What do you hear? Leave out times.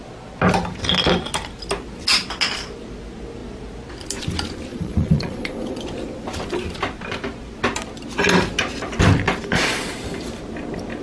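Small brass fittings and metal parts clinking and tapping against a steel bench vise as they are handled and twisted loose: scattered sharp metallic clicks with quiet gaps between.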